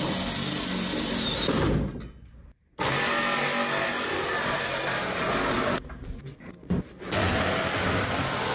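A cordless drill running in steady runs on a wooden panel frame, with a sharp click about one and a half seconds in. Near the end a Ryobi cordless jigsaw cuts steadily through the MDF-sheathed 2x2 frame to open a doorway.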